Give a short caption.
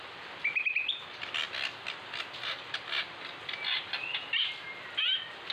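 Green leafbird (cucak ijo) singing loud chirps and short whistled phrases.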